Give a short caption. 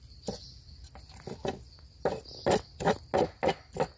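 A cleaver scraping scales off fresh fish on a wooden cutting board in rapid strokes.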